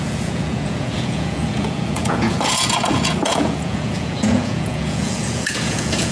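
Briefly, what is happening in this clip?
Dishes and tableware clinking and knocking on a restaurant table over a steady low background hum.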